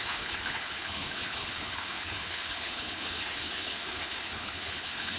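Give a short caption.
Steam locomotive 70000 Britannia, a BR Standard Class 7 4-6-2, moving slowly on its own along station tracks: steady train and rail noise that grows gradually louder.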